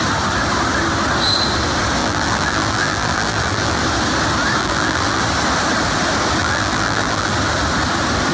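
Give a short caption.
Typhoon-force wind and driving rain: a loud, steady rush with a heavy low rumble, and a couple of short high whistles.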